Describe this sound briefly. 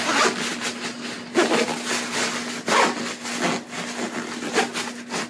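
Zipper of a fabric compression packing cube being pulled in short, uneven strokes as the cube is squeezed shut and compressed.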